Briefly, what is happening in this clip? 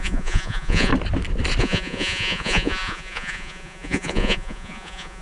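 Handling noise picked up by a camera mounted on a model airplane: irregular knocks, clicks and rustling as the plane is carried and set down on asphalt.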